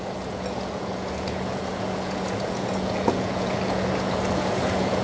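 Chicken curry bubbling in a steel pot on the boil, a steady crackling simmer that grows slowly louder, over a steady low hum. A single short knock sounds about three seconds in as potato pieces are tipped in.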